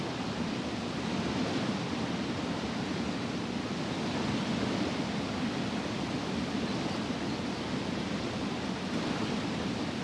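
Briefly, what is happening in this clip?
Rushing water of a waterfall, a steady hiss of falling water.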